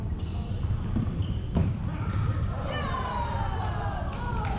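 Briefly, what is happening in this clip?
Volleyball play: a string of sharp hits and thuds of the ball being struck and bouncing.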